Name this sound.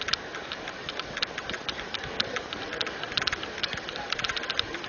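shopping trolley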